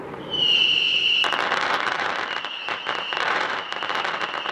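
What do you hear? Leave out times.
Aerial fireworks display: a few sharp shell bursts with echoing tails.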